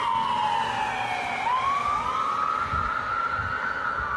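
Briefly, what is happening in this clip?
Jackson Fire Department Ambulance 1250's siren sounding on an emergency response.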